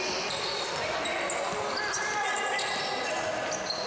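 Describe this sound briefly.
Basketball game sounds in a gymnasium: many voices of players and spectators overlapping, with a basketball bouncing on the court.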